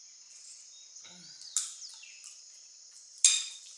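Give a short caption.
A metal fork clinking a few times against a ceramic plate as food is scooped up, over a steady high-pitched insect chirring.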